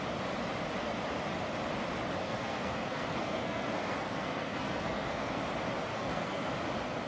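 Steady rush of the Hraunfossar waterfalls cascading over rock into the river, a dense, even noise without a break.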